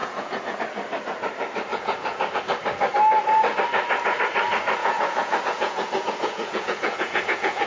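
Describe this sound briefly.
Steam locomotive approaching under steam.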